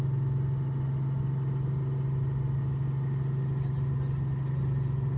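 Light helicopter's engine and rotor heard from inside the cabin as it lifts off and climbs: a loud, steady drone with a strong low hum.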